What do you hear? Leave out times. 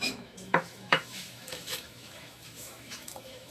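Kitchen knife cutting behind the head of a horse mackerel on a plastic cutting board.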